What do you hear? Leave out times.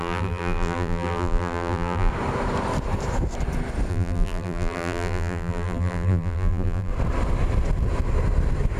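Steady rushing and rumbling of a wheelchair speeding down a long highway hill: wind over the microphone and tyres on the asphalt.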